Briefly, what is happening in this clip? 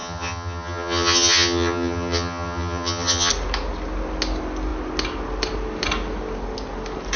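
Clusters of small clicks and metallic taps as bicycle parts are handled and fitted: a saddle being clamped onto its seatpost, and a Campagnolo brake caliper being adjusted with an Allen key.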